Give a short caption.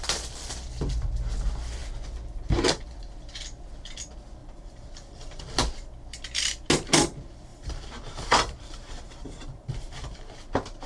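A sealed cardboard trading-card hobby box being unwrapped and opened by hand: shrink wrap rustling and tearing and cardboard rubbing, with several sharp clicks and knocks.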